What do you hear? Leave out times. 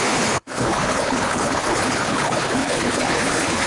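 Shallow rocky stream running over stones and boulders: a steady rush of water.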